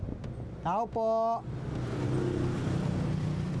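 A motor vehicle's engine and tyres passing close by on the road, coming in about halfway through as a steady low engine hum under a loud rush of noise.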